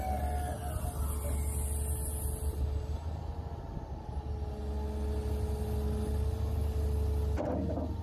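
CAT wheeled excavator's diesel engine running while the hydraulics work the stick and bucket, with a steady whine that drops out about two and a half seconds in and comes back a second and a half later. A sharp clunk sounds near the end.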